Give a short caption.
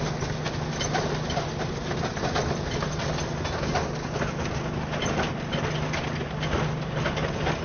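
Small ride-on backyard railroad train running along its track: a steady low drone with frequent irregular clicks and knocks from the running gear and cars.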